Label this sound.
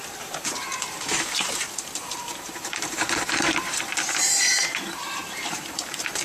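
goat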